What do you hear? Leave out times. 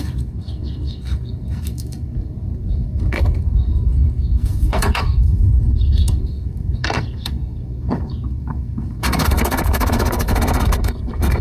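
Hand tools at work on the Jeep: scattered metallic clicks and knocks.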